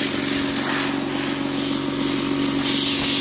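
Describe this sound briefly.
The two small cooling fans of a 3Com Baseline Dual Speed Hub 24 (3C16593) running with a steady hum and hiss; one of the fans is excessively noisy. Short clicks and knocks break in here and there.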